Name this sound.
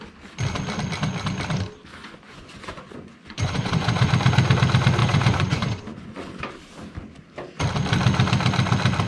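sewing machine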